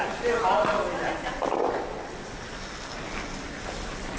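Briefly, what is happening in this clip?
Curling-arena ambience: indistinct voices of players talking on the sheets, with occasional sharp knocks scattered through.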